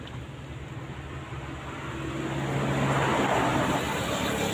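A steady motor hum, with a broad rushing noise that swells to a peak about three and a half seconds in and then fades, like a vehicle passing.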